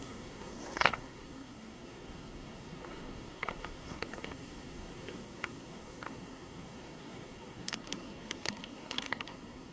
Orzechowo, at the beach - rocks and pebbles
moving about some rocks and pebbles at the beach. shuffling and rummaging. making a pile, then taking it apart, throwing some of the smaller ones over the bigger rocks.